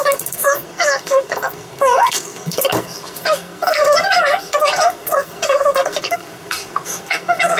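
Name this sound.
cat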